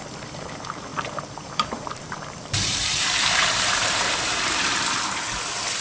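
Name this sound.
water tap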